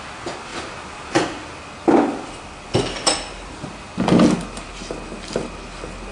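Hand tools and loose steel suspension hardware clanking as they are handled at the upper control arm: a handful of separate metal knocks and clinks, the loudest about two seconds in.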